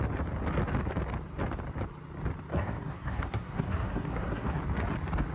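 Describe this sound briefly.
Wind buffeting the microphone in uneven gusts over a low, steady rumble of road and traffic noise from a moving vehicle.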